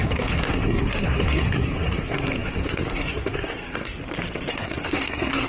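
Mountain bike rolling down a dry, rocky dirt trail: tyres crunching over loose stones and the bike rattling, heard as a steady low rumble with scattered sharp clicks.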